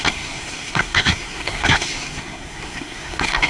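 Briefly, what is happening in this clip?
Muffled riding noise of a bicycle heard through an action camera's waterproof housing, with many sharp, irregular clicks and knocks as it rolls over the paving.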